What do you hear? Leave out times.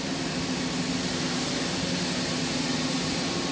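Steady workshop background noise in a large factory hall: an even hiss with a low mechanical hum under it, no distinct events.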